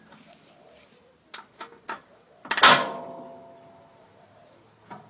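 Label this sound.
cement mixer frame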